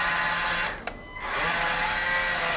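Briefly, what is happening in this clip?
The electric motors of a LEGO Technic 42100 Liebherr R9800 model excavator running with a steady high whine as they drive the boom and bucket.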